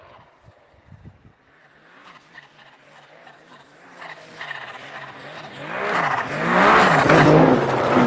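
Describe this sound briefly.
A 2021 Yamaha Sidewinder MTX snowmobile's turbocharged three-cylinder four-stroke engine approaches over a bumpy powder trail, growing from faint to loud as it nears. Its pitch rises and falls with the throttle.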